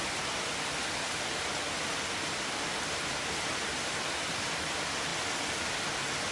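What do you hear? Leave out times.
Steady rain, an even, unbroken hiss with no separate drops or other sounds standing out.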